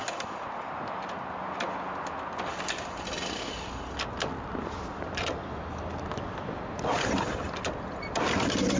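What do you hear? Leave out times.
Honda C90's small single-cylinder four-stroke engine on a cold start: clicks and knocks as it is kicked over.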